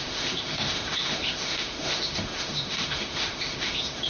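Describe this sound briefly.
Four-week-old bull terrier puppies moving about a pen: a quiet scatter of irregular small ticks and clicks with faint high squeaks.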